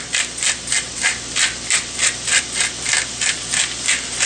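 Pepper mill grinding black pepper over the pasta: even grinding strokes at about five a second.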